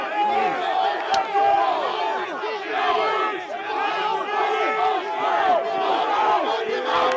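A crowd of football players yelling and hollering at once, many overlapping voices with no break, cheering on teammates in a one-on-one drill.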